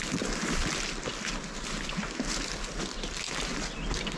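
Footsteps through forest-floor leaf litter and ferns, with irregular crackles of twigs and brushed undergrowth and one sharper crack about three seconds in.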